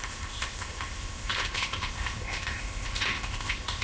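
Keys on a computer keyboard being typed in an irregular run of clicks, busier in the second half, as a password is entered. A steady low hum lies underneath.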